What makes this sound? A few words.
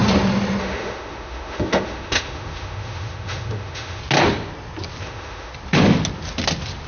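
fire truck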